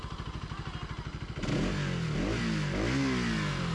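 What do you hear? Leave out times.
A motorcycle engine idles with a steady, even putter.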